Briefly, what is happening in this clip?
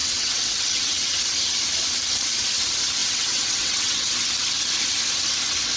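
Raw chicken strips sizzling in hot butter and oil in a pan: a steady frying hiss.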